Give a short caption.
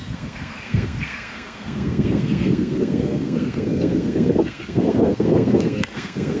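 Gusty wind buffeting the microphone.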